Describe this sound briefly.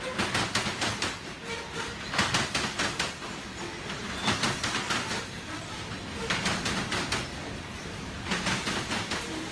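Freight train of covered grain hopper cars rolling past.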